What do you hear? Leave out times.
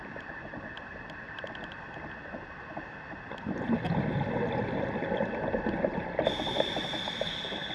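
A scuba diver's breathing heard underwater.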